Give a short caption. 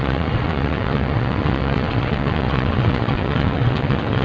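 Diesel-electric locomotive engine running with a steady low rumble as the locomotive moves slowly along the platform.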